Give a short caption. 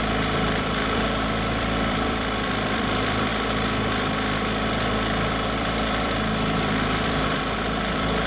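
Johnson/Evinrude 15 hp outboard motor running steadily in a test tank, its lower unit churning the water.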